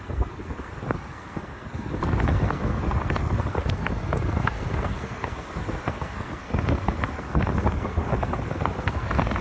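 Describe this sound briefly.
Wind buffeting the phone's microphone from a moving car, in uneven gusts over a steady low road rumble.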